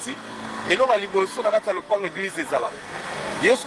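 A man talking, with a car driving past in the background.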